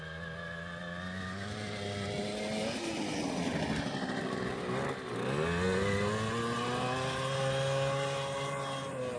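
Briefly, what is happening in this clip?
Homemade buggy's small engine revving up and down as it drives over snow.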